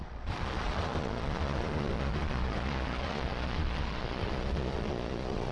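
Ocean surf breaking on the beach, a steady rush, with wind buffeting the microphone in a low rumble; it grows louder and brighter under half a second in.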